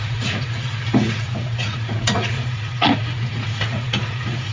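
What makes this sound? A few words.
wok stirring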